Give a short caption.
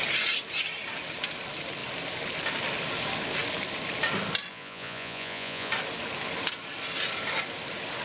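Chicken pieces deep-frying in a large wok of hot oil: a steady, dense sizzle, with a metal spatula and slotted ladle stirring through the oil.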